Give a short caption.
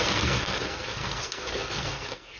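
Potting soil pouring out of a plastic bag into a plastic planter box, with the bag crinkling as it is tipped.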